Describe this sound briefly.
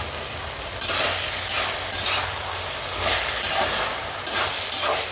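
Thick curry sizzling in a metal kadai while a metal spatula stirs it.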